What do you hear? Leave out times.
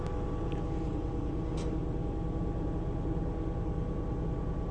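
Forestry bucket truck's engine and hydraulics running as the boom is worked from the bucket.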